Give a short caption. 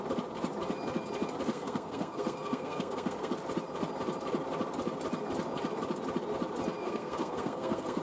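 Poha (flattened-rice) making machine running with a fast, even, mechanical clatter of repeated knocks that holds steady throughout.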